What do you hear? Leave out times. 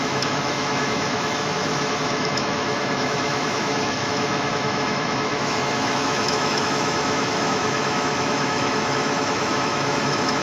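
Metal-turning lathe running steadily as a workpiece is turned and the tool fed by hand, the machine giving a constant hum with several steady tones.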